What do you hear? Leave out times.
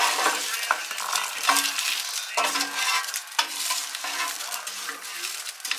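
Air-fried Brussels sprouts scraped with a spoon out of an air fryer basket and tumbling into a bowl: irregular scraping and clattering, with a few short rings from the bowl.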